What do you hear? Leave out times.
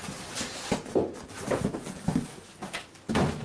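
Cardboard shipping box being handled and opened.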